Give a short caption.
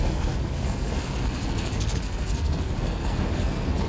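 Diesel-hauled freight train passing close by.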